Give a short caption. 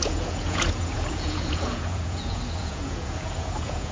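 Light water splashes and sloshing from a plastic-bottle fish trap float bobbing and tipping on the surface, pulled about by a fish caught beneath it. A few short splashes over a low steady hum.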